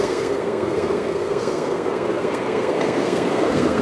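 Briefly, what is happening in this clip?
Bicycle rolling fast on tarmac, heard from a camera mounted on the bike: a steady rush of tyre and wind noise, with a few small knocks from bumps in the road surface.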